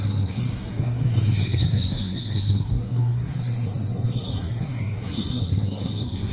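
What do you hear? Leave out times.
Small birds chirping repeatedly over a steady low hum.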